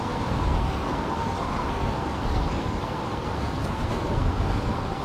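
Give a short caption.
Steady rolling noise of a bicycle ride, heard at the rider's ears: tyres running on pavement with wind rushing past.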